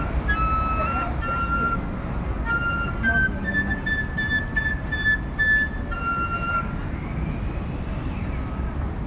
Worlds Worst Busker - The Mall, Central Park, New York, USA
A penny whistle player trying his luck in Central Park. Recorded with a Sound Devices Mix Pre 3 and 2 Beyer lavaliers.